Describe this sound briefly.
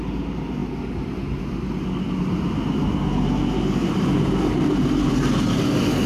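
NSW TrainLink XPT diesel passenger train passing at speed, its engine rumble and wheel-on-rail noise going on throughout.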